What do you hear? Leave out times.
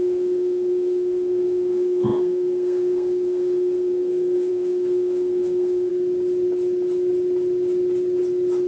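A steady hum held at one unchanging pitch, with a few faint small taps and clicks over it.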